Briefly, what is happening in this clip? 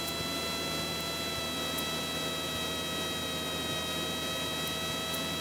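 Steady cabin drone of a Cessna 172 in cruise flight, engine and propeller running evenly, with a steady high whine over it.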